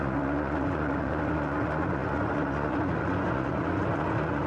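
New Holland Ghazi tractor engine running at a constant speed, driving a PTO-powered corn silage cutter and its blower; the sound is steady with an unchanging pitch.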